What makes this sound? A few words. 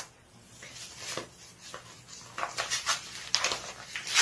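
paper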